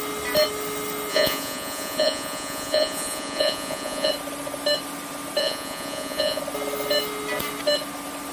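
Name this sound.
patient monitor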